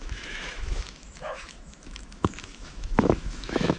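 A few soft, separate footsteps in snow, the clearest about halfway through and near the end.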